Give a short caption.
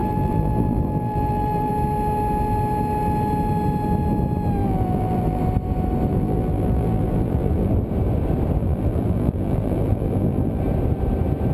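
Electric motor and pusher propeller of a FunJet RC jet whining steadily in flight, under a heavy rush of wind over the onboard camera.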